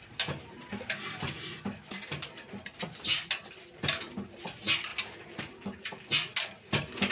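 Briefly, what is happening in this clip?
Old black single-cylinder stationary diesel engine of the Ruston & Hornsby type, with a heavy flywheel, running with a knocking firing beat.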